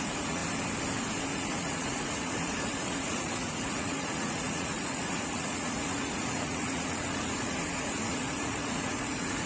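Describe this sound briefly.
Combine harvester running with a John Greaves corn header engaged, harvesting standing maize: a steady machine drone with a constant low hum and a high whine, unchanging throughout.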